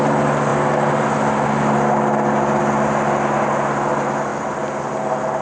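Steady outdoor background rumble and hiss with a low electrical-sounding hum, swelling a little about one and a half seconds in, then fading out near the end.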